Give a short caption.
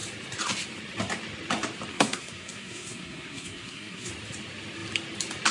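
Stockpot of pork bones and water heating toward a simmer, with irregular small pops and ticks of bubbles over a steady faint hum.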